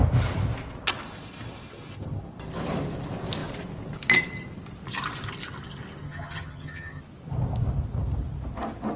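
Thunder rumbling with rain: a deep rumble at the start and another near the end. Around the middle there is a sharp ringing clink, like a glass being set down, among drips and small knocks.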